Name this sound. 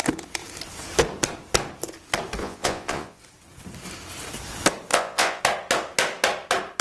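mallet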